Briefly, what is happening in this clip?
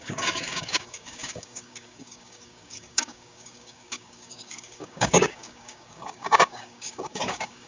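Metal hardware being handled while threaded hanger rods are fitted to a ceiling-hung furnace: scattered rubs and light clicks.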